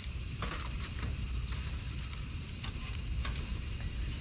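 A steady, high insect chorus, with faint scattered crackles from a wood fire.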